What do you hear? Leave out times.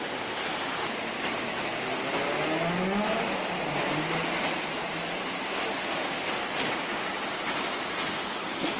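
Floodwater of a rain-swollen river spilling over its concrete bank and rushing across pavement, a steady rushing noise.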